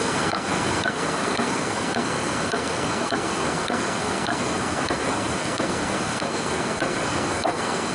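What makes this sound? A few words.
tool strikes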